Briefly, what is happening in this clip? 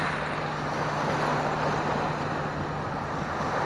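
Small surf washing up a sandy beach, swelling and easing, with wind buffeting the microphone and a faint steady low hum.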